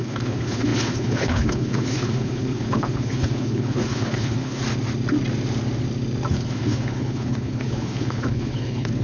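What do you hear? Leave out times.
Boat engine running with a steady low hum.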